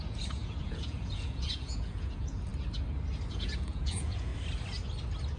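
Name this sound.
bird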